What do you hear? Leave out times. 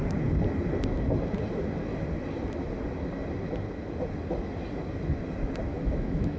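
Passenger coach wheels running fast on the rails, heard through an open coach doorway: a steady rumble with sharp clickety-clack over the track.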